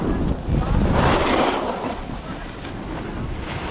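Wind buffeting the microphone as a snowboard slides down packed snow, its edge scraping the surface, loudest about a second in.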